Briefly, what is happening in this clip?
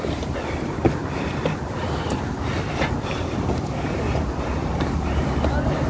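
Wind buffeting a phone microphone, a loud, uneven low rumble throughout.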